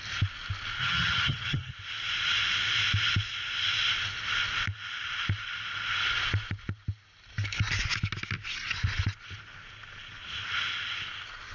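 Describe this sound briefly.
Skis scraping over hard-packed snow through a series of turns, the hiss swelling and fading with each turn.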